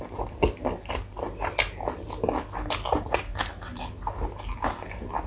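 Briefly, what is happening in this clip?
Close-miked eating of rice and curry by hand: chewing with frequent wet lip smacks and sharp mouth clicks at an irregular pace.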